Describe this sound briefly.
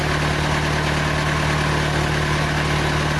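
TimberKing 2000 band sawmill's engine running steadily, its blade set to start a resaw cut through an ash cant.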